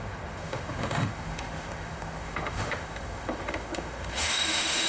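Small clicks and knocks as a screw and drill are set against the wood. Then, about four seconds in, a power drill runs for about two seconds with a steady high whine, driving a screw into the wooden front panel of a bluebird box, and stops at the very end.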